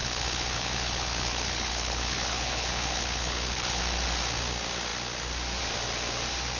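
Steady low drone of compressor-station engines running, with a constant hiss over it; the drone dips briefly about five seconds in.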